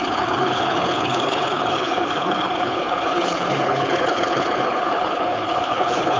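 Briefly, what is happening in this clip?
OO gauge model diesel locomotive and coach running along the layout.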